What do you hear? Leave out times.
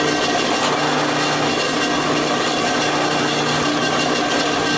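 Drill press boring into a metal clamp body.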